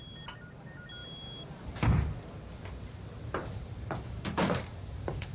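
A door closing with a single heavy thud about two seconds in, followed by a few lighter knocks and taps.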